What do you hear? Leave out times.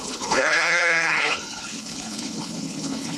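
Sheep bleating: a few short bleats.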